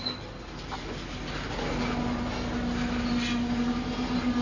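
Freight cars rolling slowly past, steel wheels running on the rails with a few short clicks. About two seconds in, a steady tone comes in over the rumble and holds.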